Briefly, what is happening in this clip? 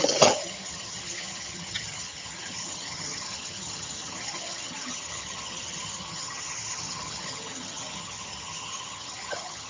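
Oil with curry leaves and onion sizzling steadily in a steel kadai.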